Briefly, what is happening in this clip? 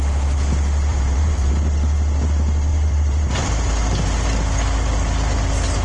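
Scania OmniLink CL94UB city bus heard from inside while it drives: the steady low drone of its nine-litre five-cylinder diesel under road and tyre noise, the engine note shifting several times as the bus changes speed.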